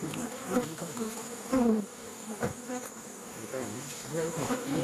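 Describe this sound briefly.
A swarm of honeybees buzzing loudly and continuously around a traditional basket hive that has been taken down and is being opened; the bees are disturbed. It is a dense hum of many overlapping, wavering tones, with a few short knocks from the hive being handled.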